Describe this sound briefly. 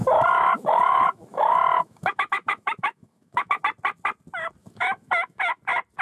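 Wild turkeys calling: several loud gobbles.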